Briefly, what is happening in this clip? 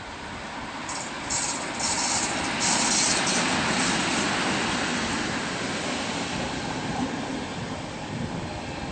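EP07 electric locomotive passing at speed with a train of passenger coaches, wheels running on the rails.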